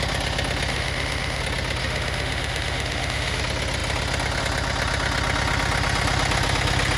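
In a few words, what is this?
tractor engine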